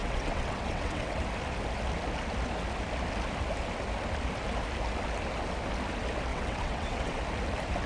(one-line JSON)
{"title": "Wuhleteich, Berlin - river Wuhle flow", "date": "2018-03-09 17:00:00", "description": "river Wuhle water flow, near pond (Wuhleteich)\n(SD702, SL502 ORTF)", "latitude": "52.53", "longitude": "13.58", "altitude": "45", "timezone": "Europe/Berlin"}